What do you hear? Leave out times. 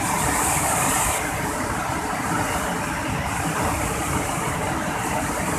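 Floodwater of a swollen river churning through the open gates of a barrage.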